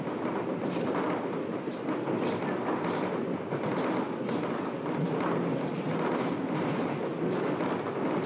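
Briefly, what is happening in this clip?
Fukuoka City Subway 1000N series train running, heard inside the passenger car: steady rumble of wheels and running gear, with repeated sharp clacks of the wheels over rail joints.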